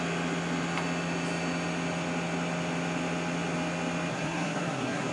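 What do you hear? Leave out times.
2005 Mazak SQR-200 CNC lathe running with a steady mechanical hum made of several constant tones.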